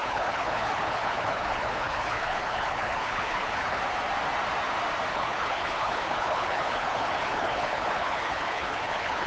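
Steady, even hiss-like noise that does not change, most of it in the middle range, like filtered white noise.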